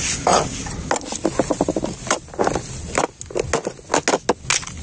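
Kitchen knife chopping raw chicken on a plastic cutting board: a series of sharp knocks, several in quick succession, then more spaced out.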